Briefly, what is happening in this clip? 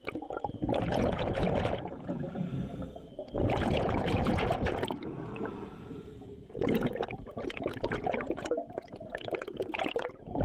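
A scuba diver breathing through a regulator underwater.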